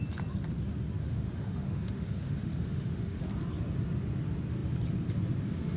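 A steady low rumble of outdoor background noise, with several short, high chirps from small birds over it.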